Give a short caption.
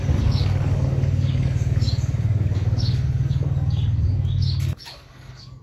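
Macaque grooming a person's hair close to the microphone: rapid small clicks and smacks as it picks through the strands with its fingers and lips.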